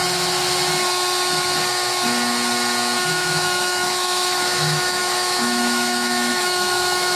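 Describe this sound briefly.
Proxxon rotary tool running as the spindle of a CNC 3-axis router, a steady high-speed whine as the bit cuts through a plywood sheet.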